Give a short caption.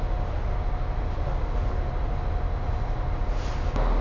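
Steady low rumble of an idling diesel train at a station platform.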